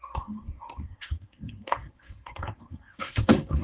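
Typing on a computer keyboard: irregular single keystrokes, then a quicker run of keys near the end.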